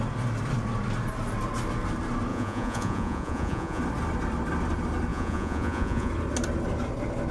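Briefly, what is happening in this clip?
Johnson 200 hp two-stroke outboard motor running steadily at idle just after starting.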